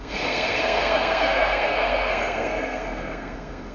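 A single long, slow breath from the seated meditator, about three seconds long, swelling and then fading away.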